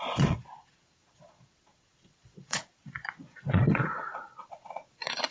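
AR-15-style rifle being handled and taken apart: scattered knocks and metallic clicks as it is set on its rest and its takedown pins are pushed out, the sharpest click near the end.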